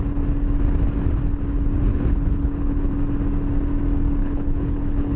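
Royal Enfield Himalayan's single-cylinder engine running under load at a steady speed of about 65 mph while climbing a hill, with a steady hum and a dense low rumble of wind over the microphone.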